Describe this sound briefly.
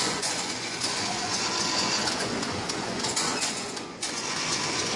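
Noodle and spaghetti packing machine running.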